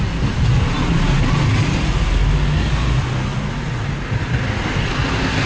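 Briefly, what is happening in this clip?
Road traffic going by: a steady low rumble of passing vehicles.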